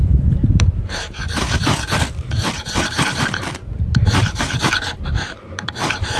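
Ferrocerium rod scraped hard with a metal striker, repeated quick rasping strokes in three bouts, throwing sparks to light birch bark tinder.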